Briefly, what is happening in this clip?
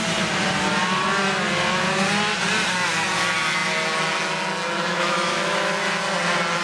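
Several 125cc underbone racing motorcycles running at high revs, their engine notes rising and falling in overlapping whines as the riders accelerate, shift and brake through the corners.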